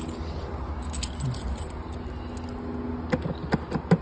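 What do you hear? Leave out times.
Keys jangling and rattling as an RV compartment key is fitted and turned in the lock of a travel trailer's fresh-water fill hatch.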